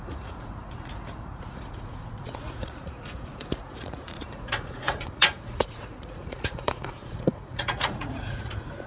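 Scattered metallic clicks and clanks of hand tools and parts being handled during suspension work on a truck, over a steady low rumble. The sharpest knock comes about five and a half seconds in, with a quick cluster near eight seconds.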